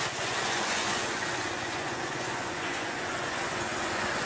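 Motor scooter engines running in street traffic, a steady mechanical hum.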